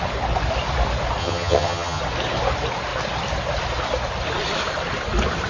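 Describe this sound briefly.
Shallow stony stream water running steadily.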